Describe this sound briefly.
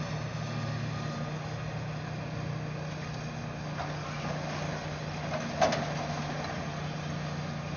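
Hydraulic excavator's diesel engine running steadily while it demolishes a brick building, with intermittent crashes and clatter of falling brick and debris.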